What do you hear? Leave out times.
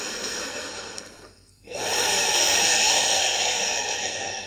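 A person breathing slowly and audibly while holding a yoga pose.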